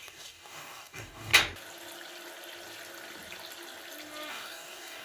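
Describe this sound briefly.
Water running and gurgling in a bathroom floor drain under a steady hum.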